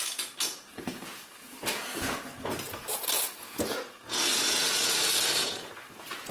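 Light clicks and rattles of small plastic toy pieces being handled on a wooden table, with a stretch of rustling about four and a half seconds in.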